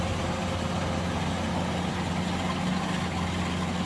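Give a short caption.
Kubota DC-105X rice combine harvester running steadily under load as it cuts rice.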